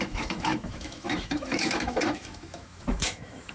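A stainless steel pot set down on a gas stove's grate, then the burner's igniter clicking as the knob is turned, several irregular clicks and knocks with the sharpest near the end as the burner lights.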